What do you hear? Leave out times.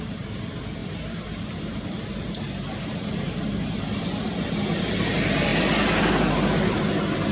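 A motor vehicle's engine hum, fading early on.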